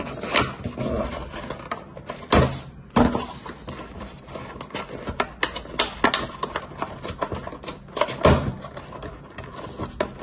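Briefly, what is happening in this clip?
Thin cardboard packaging being handled and pried open by hand.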